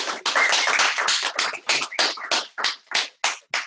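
Audience applauding: a burst of clapping that thins out to a few scattered claps and stops just before the end.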